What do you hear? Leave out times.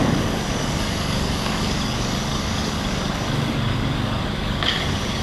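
Steady background noise of a city square.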